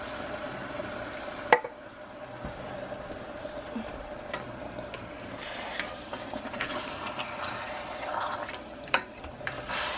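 Coconut milk simmering and bubbling in a skillet around pan-fried fish and peppers, while a spoon scrapes and taps the pan as it bastes. There is a sharp clack about two seconds in and another near nine seconds, over a thin steady hum.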